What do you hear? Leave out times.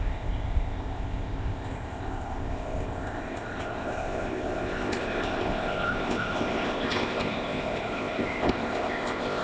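Alstom Citadis low-floor tram passing close by: steady rolling rumble of steel wheels on rails.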